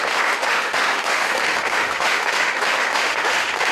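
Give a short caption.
Theatre audience applauding steadily.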